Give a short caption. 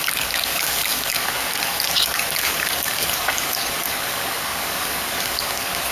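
Ragdoll cat lapping water from a bowl.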